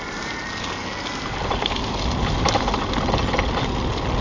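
E-bike rolling over a rough, narrow dirt towpath: a steady low rumble of tyres that grows louder about one and a half seconds in, with scattered light clicks and rattles from the bike.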